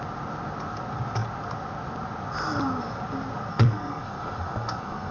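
Steady microphone hum and hiss with a few sharp clicks from computer mouse and keyboard use. The loudest click comes about four seconds in.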